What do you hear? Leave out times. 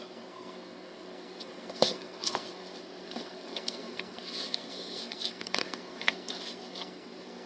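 Semi-flat Persian kittens at play.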